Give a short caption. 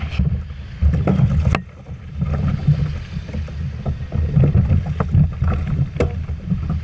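Gusty wind rumbling over a camera microphone on a kayak, with choppy water splashing and knocking against the kayak's hull in shallow surf.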